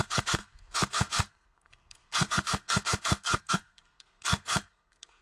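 Airsoft electric rifle (ICS PAR MKIII S-AEG) firing rapid strings of shots, each a sharp snap with the whirr of the motor-driven gearbox, about six or seven shots a second. There are four strings with short pauses between them, the last only two or three shots, about three-quarters of the way in.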